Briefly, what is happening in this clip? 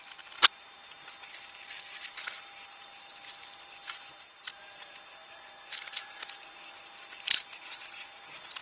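Plastic wrapping and packaging rustling and crinkling as they are handled, with scattered sharp clicks and taps.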